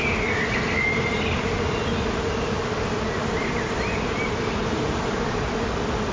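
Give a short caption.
A steady buzzing hum.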